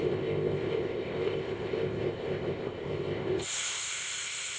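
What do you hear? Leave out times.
Small gas forge being lit.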